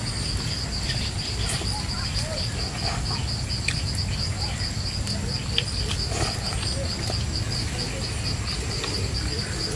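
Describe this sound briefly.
Crickets chirring in a steady, high, pulsing trill.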